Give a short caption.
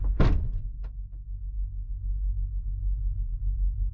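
Steady low rumble of idling diesel engines and refrigeration units coming into a Scania truck cab through its open driver's door, with a few knocks.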